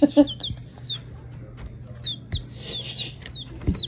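Baby chick peeping: a string of short, high, falling peeps, about two a second.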